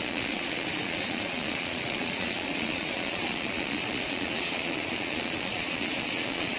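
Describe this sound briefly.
Mountain stream water rushing steadily.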